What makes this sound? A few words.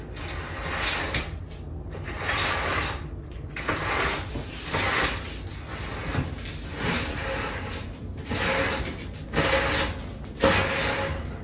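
roller blind chain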